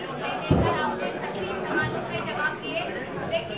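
Indistinct chatter of several people talking over one another in a hall, with a single thump about half a second in.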